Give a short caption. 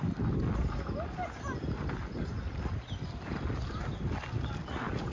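Footsteps on a gravel path, with people's voices in the background and short chirping bird calls.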